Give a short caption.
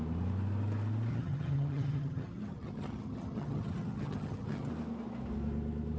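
Hummer H3 Alpha's 5.3-litre V8 revving up and easing off several times under heavy load as it crawls up a rock ledge.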